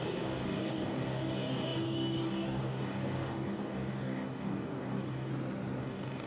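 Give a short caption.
Street traffic: motor vehicle engines running and passing by as a steady hum.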